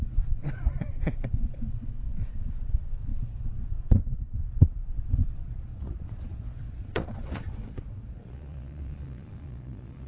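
A steady low rumble on the in-car microphone, with sharp clicks and knocks from the seat-belt harness being handled and adjusted. The rumble drops away in the second half.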